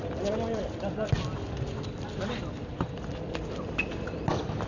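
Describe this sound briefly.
Volleyball being played: a series of sharp slaps as the ball is hit, spread across the rally, with players' shouted calls in between.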